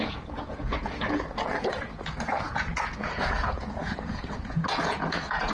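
A litter of nearly three-week-old puppies lapping and slurping wet puppy gruel from a shallow steel feeding dish: a busy, irregular patter of small wet smacks and clicks.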